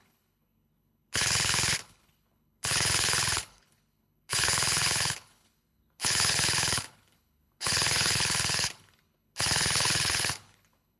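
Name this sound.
airsoft rifle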